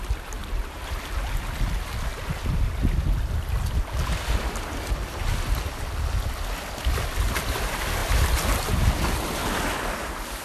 Sea against shore in secret cove - crete
Sound of sea against shore in secret cove in Crete
beach, coast, Field-recording, lapping, ocean, sea, sea-shore, seashore, seaside, shore, surf, water, wave, waves